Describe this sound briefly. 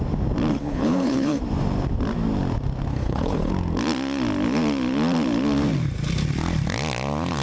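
Suzuki RM-Z450 single-cylinder four-stroke motocross engine under hard riding, revving up and down repeatedly as the rider works the throttle and gears around the track.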